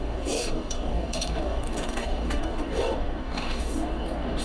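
Close-miked eating sounds from a sauce-covered seafood boil: wet mouth noises as seafood is bitten, sucked and chewed, with scattered small clicks and scratchy rubbing.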